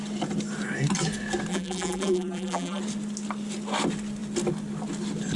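Scattered clicks and knocks of a Dahl diesel fuel filter/water separator being handled and fitted onto its metal mounting head by a gloved hand, over a steady low hum.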